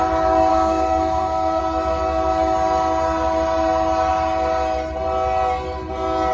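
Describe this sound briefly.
Union Pacific GE C44ACM diesel locomotive sounding its multi-chime air horn for a grade crossing.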